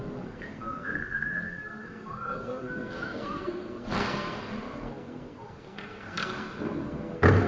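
A person faintly whistling a short run of sliding notes over quiet room tone, with a few soft knocks from equipment being handled.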